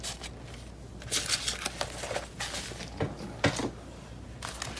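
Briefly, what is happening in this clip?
Paper rustling and scraping in short, irregular spells as a paper tag is slid into a paper pocket and the junk journal's pages are handled and turned.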